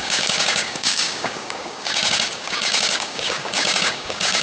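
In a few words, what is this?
airsoft gun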